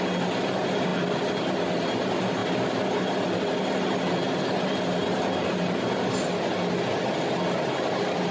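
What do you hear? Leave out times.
Gear hobbing machine running, its hob cutting helical teeth into a stainless steel pinion shaft: a steady machine drone.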